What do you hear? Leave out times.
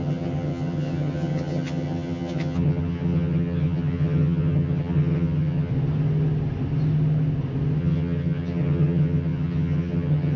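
Farm machinery running at work: a tractor engine heard from inside its cab, alongside a working New Holland TX62 combine harvester.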